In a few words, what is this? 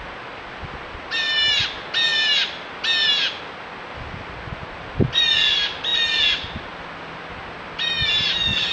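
bird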